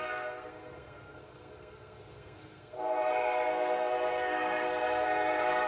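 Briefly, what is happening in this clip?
Norfolk Southern freight locomotive's air horn sounding two long blasts, a chord of several notes.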